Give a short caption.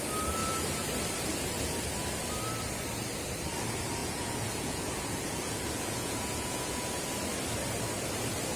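Steady rushing of a large, fast-flowing river, an even wash of water noise.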